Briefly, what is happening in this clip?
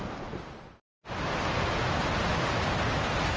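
Steady rushing outdoor noise with no distinct events.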